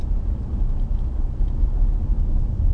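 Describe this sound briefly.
Steady low rumble inside the cabin of a 2005 BMW 730d saloon on the move: road and tyre noise with its three-litre straight-six turbo-diesel running underneath.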